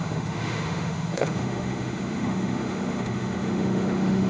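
Steady low engine hum, slowly growing louder toward the end, with a single sharp click about one and a half seconds in.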